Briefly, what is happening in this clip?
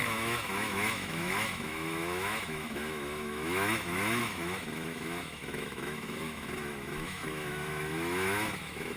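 Honda TRX250R two-stroke sport ATV engine being ridden hard, its pitch rising and falling again and again as the throttle opens and closes.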